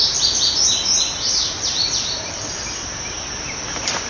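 A songbird sings a quick run of short, falling high notes over the first couple of seconds. Under it runs a steady, high-pitched insect drone. A single sharp click comes near the end.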